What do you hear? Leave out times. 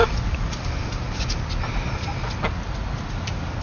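Backyard hens clucking.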